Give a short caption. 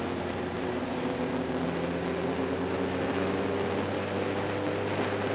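Motorcycle engine running steadily under way, its pitch slowly rising.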